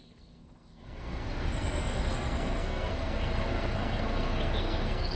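Concrete mixer truck running, a steady engine rumble that comes in about half a second in and holds.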